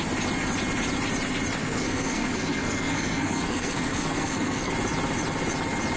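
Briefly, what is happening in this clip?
Helicopter's engine and rotor running steadily, heard from inside the cockpit, with a steady high whine over the noise.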